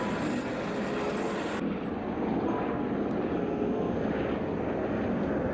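Eurocopter EC130 helicopter with its rotor and turbine running steadily as it sits at full power and lifts off the pad. The highest hiss drops away about one and a half seconds in.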